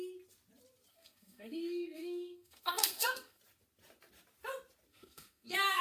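A dog giving a run of high, drawn-out yelping barks: about five calls, one of them held for about a second. These are the excited vocalisations of a dog held back and eager to be sent to its task.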